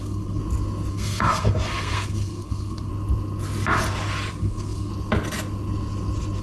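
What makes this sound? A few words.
knife chopping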